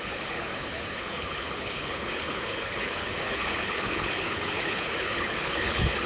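Hand-held electric hair dryer blowing steadily on hair, its steady rush growing slightly louder. A brief low bump near the end.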